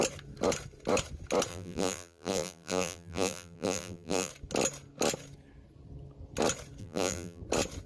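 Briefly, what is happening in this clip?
The Losi 8 nitro truggy's engine being primed by hand.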